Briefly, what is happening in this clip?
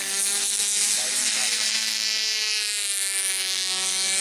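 Small two-stroke glow engine (OS .25 LA) of a Brodak Ringmaster control-line model plane running at full throttle as it circles the pilot.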